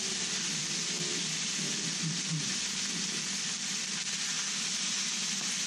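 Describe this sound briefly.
Chorizo, refried beans and cubed bacon sizzling steadily on a hot steel flat-top griddle.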